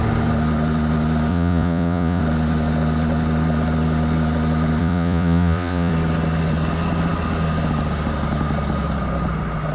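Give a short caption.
Two-stroke motorized-bicycle engine, a YD-100-type top end on a Phantom 85 bottom end, running at a steady speed.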